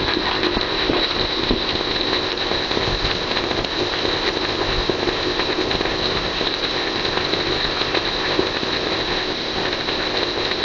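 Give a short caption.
Mountain bike rolling over a gravel road, with scattered clicks and rattles from the tyres and bike.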